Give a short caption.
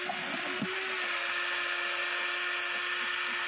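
Electric motors of a Huina remote-control excavator whining steadily as the boom and bucket move, stopping and starting again in several long runs. Small clicks and knocks of dirt and stones sound now and then.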